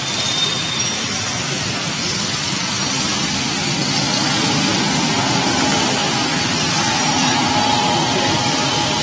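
Distant engine noise as a steady low hum, swelling about three and a half seconds in and easing off near the end.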